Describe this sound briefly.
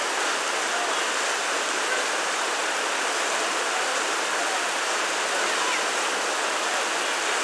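Creek water rushing steadily down a broad, sloping natural rock slide, a constant even wash of flowing water.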